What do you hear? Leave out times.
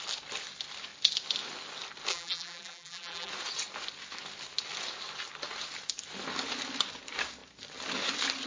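Hands squeezing and kneading slime mixed with metallic foil confetti: sticky crackling and crinkling.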